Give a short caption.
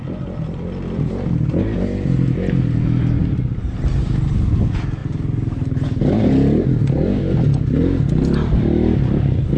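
Kawasaki KX450 single-cylinder four-stroke dirt bike engine running under throttle while riding, with wind noise on the helmet microphone.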